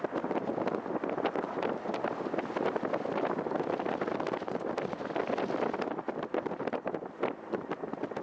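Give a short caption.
Mitsubishi Regional Jet taxiing, its two Pratt & Whitney PW1200G turbofans heard from a distance as a steady rushing noise with an irregular crackle.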